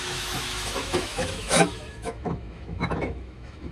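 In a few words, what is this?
lathe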